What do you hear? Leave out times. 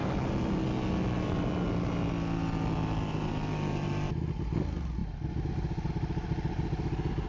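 Ducati 1299 Panigale S Anniversario's L-twin engine, heard from the rider's seat, accelerating through the gears with its pitch climbing.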